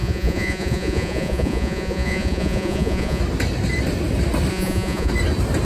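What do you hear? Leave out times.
Freight train of boxcars rolling steadily past at close range, its wheels running on the rail in a continuous rumble.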